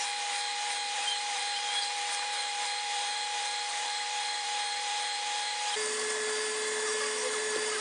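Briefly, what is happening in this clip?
Electric stand mixer running steadily, its beaters whipping cream, sugar and milk in a steel bowl toward a thick whipped-cream consistency.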